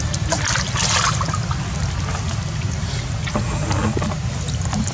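Water splashing and sloshing as young macaques swim and play in a shallow pond, with the biggest burst of splashing about half a second in and smaller splashes around three and a half seconds in, over a steady low rumble.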